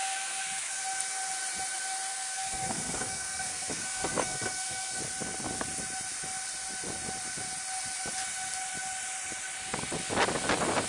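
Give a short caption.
Tornado winds of about 80 mph gusting against the house in repeated surges.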